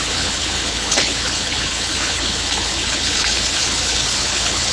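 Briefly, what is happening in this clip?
Steady low rumble and hiss of background noise, with a few scattered faint sharp clicks.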